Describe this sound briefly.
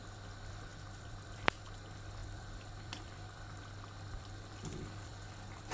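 Tomato sauce simmering in a pan, with a few sharp clicks and soft wet plops as fried eggplant slices are set into it, over a steady low hum.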